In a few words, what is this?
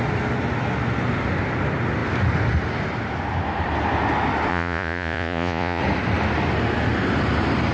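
traffic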